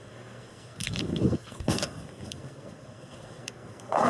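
A bowler's approach steps and slide from about a second in, then a sharp thud just before two seconds in as the Roto Grip Exotic Gem bowling ball lands on the wooden lane, followed by the ball rolling away down the lane.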